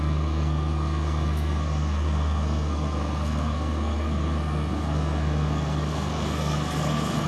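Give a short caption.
An express passenger train hauled by an electric locomotive approaches and passes close by with a steady low hum.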